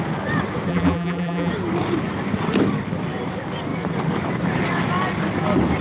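Crowded outdoor ice rink: skaters' voices chattering over a steady rushing noise, with one sharp knock about two and a half seconds in.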